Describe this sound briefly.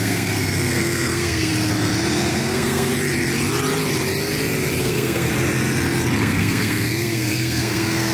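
Race car engines running hard during a race, the engine note rising and falling continually as the throttle comes on and off around the track.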